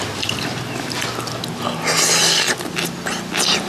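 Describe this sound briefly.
Metal cutlery clinking and scraping against a ceramic bowl in a string of scattered sharp clicks, with chewing.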